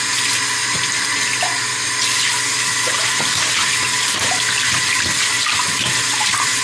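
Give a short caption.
Kitchen tap running steadily into the sink, with scattered scrapes and light knocks of a sponge wiping the countertop and basin.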